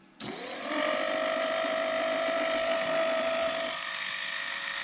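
Compact 12 V ducted underwater thruster motor running in air. It spins up about half a second in, its pitch rising quickly and settling into a steady high whine, and its tone shifts slightly near the end.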